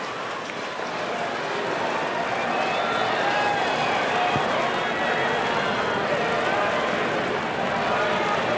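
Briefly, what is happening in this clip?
Ballpark crowd murmur.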